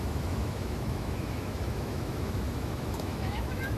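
Steady rush of river water spilling over a long concrete weir and running through a shallow rocky riverbed, with wind on the microphone adding a low rumble. Faint voices come in near the end.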